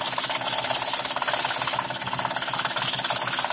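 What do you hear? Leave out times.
Scroll saw running steadily, its fine reciprocating blade cutting through thin plywood, with the machine's steady hum underneath.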